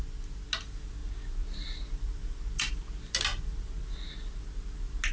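Small pliers working a thin steel wire, bending a small kink into it: a handful of faint, short clicks at irregular intervals.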